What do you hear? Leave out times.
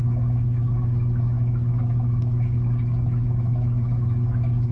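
Steady hum of an aquarium filter pump, heard underwater from inside the tank, with faint crackling of moving water over it.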